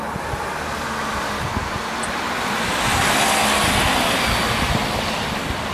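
A passing vehicle's noise swells to a peak about three and a half seconds in and then fades, with wind buffeting the microphone.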